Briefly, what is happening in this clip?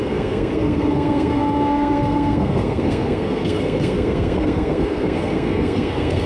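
Passenger train running, heard from the open coach doorway: a steady rumble of the wheels.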